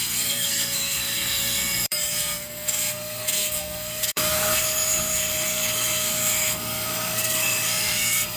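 Angle grinder grinding the steel table of a Schramm 450WS drilling rig, with a steady motor whine over a harsh grinding noise. It breaks off briefly twice, about a third and halfway in. The table's worn surface is being welded up and ground back smooth.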